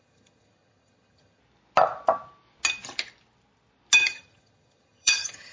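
A metal fork and spoon clink against a clear glass salad bowl as the salad is tossed. After a near-silent start, there are several separate clinks with a short ring, beginning about one and a half seconds in.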